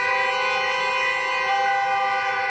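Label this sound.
car horn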